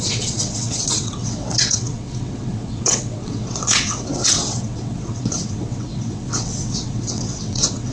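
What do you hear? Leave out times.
Close-miked chewing and mouth smacking of someone eating hot cakes (pancakes), with a run of short wet clicks and a few sharper smacks, over a faint steady low hum.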